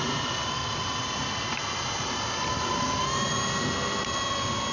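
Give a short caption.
Small radio-controlled helicopter hovering and flying.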